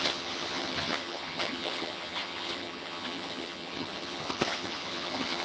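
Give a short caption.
Creek water running steadily and faintly, with scattered light clicks throughout.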